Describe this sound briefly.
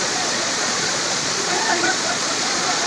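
Waterfall cascading over rock, a steady rushing of falling water.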